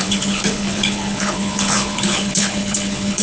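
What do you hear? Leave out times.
Fish and bottle gourd curry bubbling in a pan, with irregular small pops and ticks from bursting bubbles over a steady low hum.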